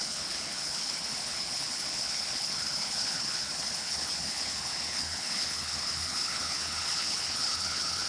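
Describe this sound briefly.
General Electric J79 axial-flow turbojet running on a test stand inside an enclosed engine test cell: a loud, steady jet rush.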